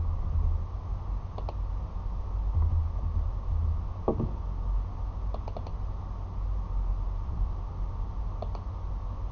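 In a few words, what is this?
computer mouse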